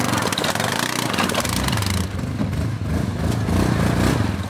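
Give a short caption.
A four-wheel ATV engine running and revving unevenly as the machine climbs over rocks and rough ground, its rumble rising and falling.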